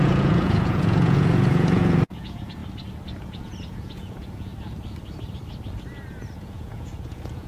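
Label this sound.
ambience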